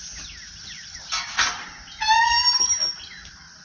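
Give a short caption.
Small birds chirping in a fast run of short falling notes.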